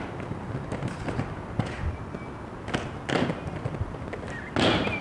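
Quad roller skates with Atom Pulse wheels rolling over paving stones, the wheels clicking a couple of times across the joints about three seconds in, then one loud clack near the end as the skates land a small jump on the pavement.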